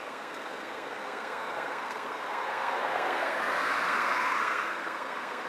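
A vehicle passing by: its road noise swells to a peak about three and a half seconds in, then fades. It is heard from inside a car over a steady hiss.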